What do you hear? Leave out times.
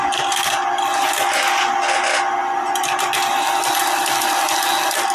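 Regula 701 cuckoo clock movement running through a cycle, with scattered sharp mechanical clicks over a faint steady hum.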